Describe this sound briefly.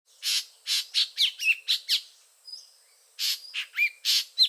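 Bird calls and songs from several different birds, heard in short separate recordings one after another with brief silent gaps between them.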